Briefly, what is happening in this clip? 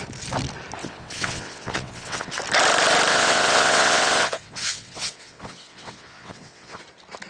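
Airsoft electric gun firing full-auto bursts.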